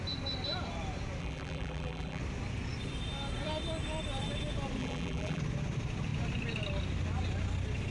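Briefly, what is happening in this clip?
Busy road traffic with vehicles running past and horns tooting.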